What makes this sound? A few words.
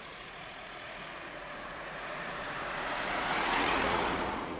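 passing vehicle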